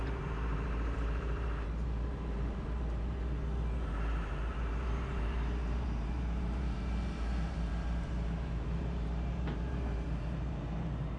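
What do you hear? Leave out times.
Hitachi excavator's diesel engine running steadily while the boom, bucket and hydraulic thumb are worked, with scattered clanks and clicks.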